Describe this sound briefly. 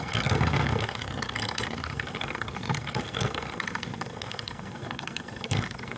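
Two Beyblade spinning tops, Earth Eagle and L-Drago, whirring as they spin in a plastic stadium, with many sharp clicks as they knock into each other. The sound grows gradually fainter.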